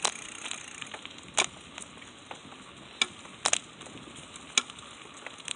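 Bicycle rolling along a cracked concrete sidewalk: a steady rolling noise with five or six sharp, irregular clicks and knocks as the bike and the phone clipped to it jolt over the slab joints.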